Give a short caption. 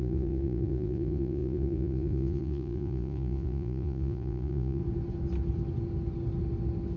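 Airliner cabin noise: a steady low rumble with one constant hum above it.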